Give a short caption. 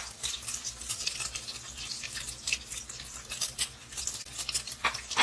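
Egg foo young omelettes frying in hot oil in a wok, a steady sizzle and crackle of spattering oil. A plastic spatula scrapes and taps against the pan now and then.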